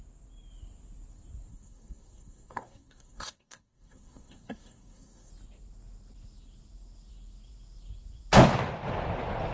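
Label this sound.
rifle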